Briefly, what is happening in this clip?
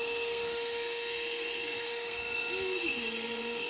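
Ryobi cordless handheld vacuum switched on: its motor spins up in a quick rising whine and settles into a steady high whine with a hiss of rushing air as it vacuums a doormat.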